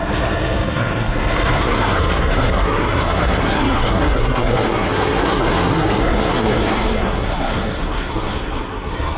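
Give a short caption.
Airliner engines running loud as the plane passes, with a steady high whine over the roar.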